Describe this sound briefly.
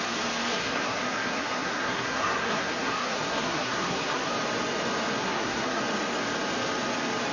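Large diamond-segmented circular saw blade of a bridge-type stone block cutting machine running through a stone block under a water spray.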